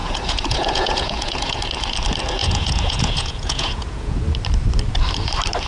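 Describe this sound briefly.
Fly reel's click mechanism ticking rapidly in three runs as line is cranked in against a hooked striped bass.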